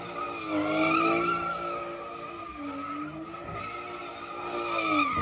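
A car doing donuts: the engine is held at high revs, rising and falling, while the rear tyres squeal without a break. It is loudest about a second in and again near the end, where the revs drop sharply.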